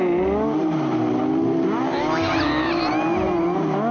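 Banger-racing car engines revving hard, their pitch rising and falling as the cars tangle and one spins off.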